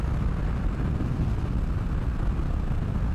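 Triumph Rocket 3's big three-cylinder engine cruising at highway speed, heard as a steady low rumble mixed with wind and road noise.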